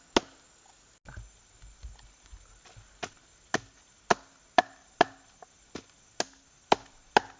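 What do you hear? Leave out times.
Cleaver chopping raw chicken on a round wooden chopping block.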